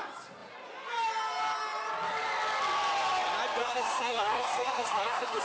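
A ring announcer calling out over the arena PA in a long, drawn-out shout, holding his voice from about a second in to the end. A crowd cheers and yells underneath.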